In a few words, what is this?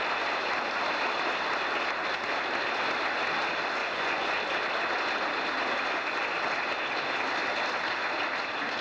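applause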